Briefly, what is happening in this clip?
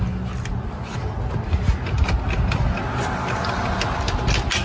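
Clicking and clinking of a socket wrench working a car wheel's lug nuts, with three sharp metal clanks that ring briefly.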